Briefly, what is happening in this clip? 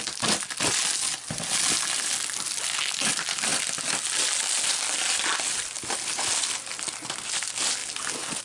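Plastic stretch wrap and packing tape being cut and torn off a cardboard parcel.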